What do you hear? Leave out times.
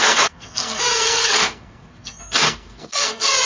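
Cordless drill running in short, loud bursts while it bores pocket holes into a clamped pine frame.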